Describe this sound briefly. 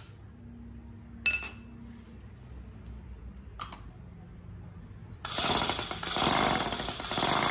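Steel tool bits clink a few times.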